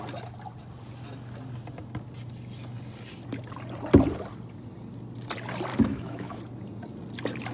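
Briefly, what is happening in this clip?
Canoe paddling: a wooden paddle dipping and splashing.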